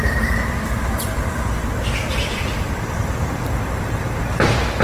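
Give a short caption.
A road vehicle passing by.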